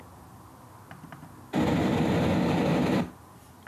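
A faint click or two, then a burst of steady, even rushing noise lasting about a second and a half, stopping abruptly.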